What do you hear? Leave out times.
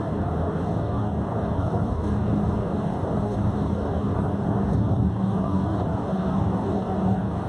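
Steady road and engine noise inside a moving car's cabin in a road tunnel.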